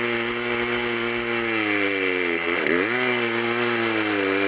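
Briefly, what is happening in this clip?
Chainsaw cutting through a fallen tree trunk, its engine pitch sagging each time the chain bites into the wood.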